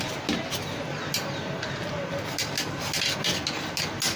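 Sharp plastic clicks and taps from the opened plastic body of a P60 BB air pistol as it is handled and pried at to free jammed 6 mm BBs. There are a few scattered clicks, then a quicker run of about four a second in the second half.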